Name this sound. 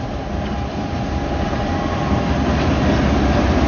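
freight train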